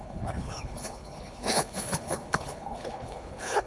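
A man's breathy, wheezing laughter in a few short bursts about halfway through, over a low steady outdoor rumble.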